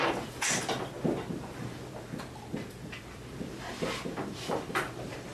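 Marker pen writing on a whiteboard: a series of short scraping strokes, the strongest about half a second in and another cluster around four to five seconds in.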